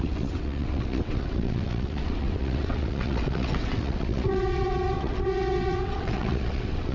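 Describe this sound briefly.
GE D10E-250 diesel locomotive's horn sounding three pairs of short blasts on one note.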